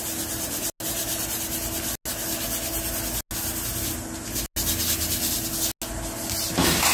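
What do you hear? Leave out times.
Pencil rubbing on paper as a drawing is coloured in, over a faint steady hum.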